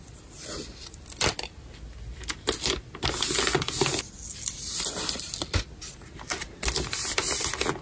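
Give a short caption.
Close-up rustling, crinkling and tearing of paper stickers and a clear plastic pouch as collage materials are handled and peeled, with many short clicks between.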